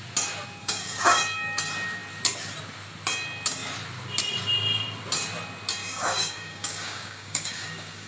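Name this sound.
spatula and pan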